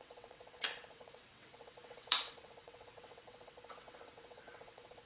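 Two sharp taps about a second and a half apart, over a faint, rapid, even buzz that breaks off briefly twice.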